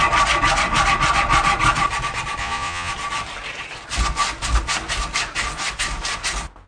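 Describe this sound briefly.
Hand shaping of a curved notch in a block of black locust held in a vise.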